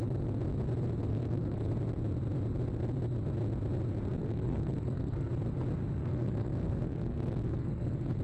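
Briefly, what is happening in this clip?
Steady, loud low rumble of wind buffeting an outdoor camera microphone, unbroken throughout with no distinct calls or knocks.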